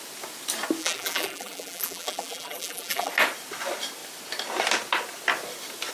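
Light clicks and taps of small DC barrel-jack plugs and their cables being handled and fitted together, a scattered handful of faint clicks with one sharper click about three and a half seconds in.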